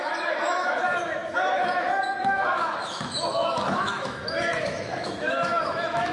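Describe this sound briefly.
Basketball game in a gymnasium: a ball bouncing on the hardwood court, over indistinct voices of players and spectators echoing around the large hall.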